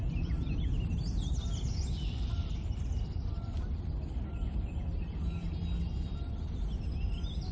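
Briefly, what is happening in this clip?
Spring birds singing: short repeated phrases, trills and quick downward-sweeping notes come and go throughout, over a steady low background rumble.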